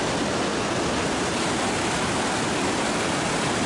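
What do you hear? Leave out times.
Whitewater rapids of a mountain river rushing below a footbridge.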